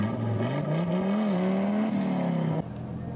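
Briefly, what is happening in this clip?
Engine of a 4x4 off-road trial buggy revving hard over and over.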